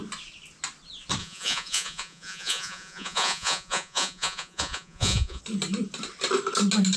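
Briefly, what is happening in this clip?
Eating from stainless steel plates: irregular light clicks and clinks of hands and a spoon against the metal.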